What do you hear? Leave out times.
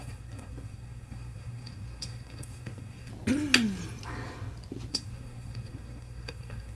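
A small dog playing with a plastic bottle cap on carpet: scattered light clicks and taps as the cap is nosed and knocked about.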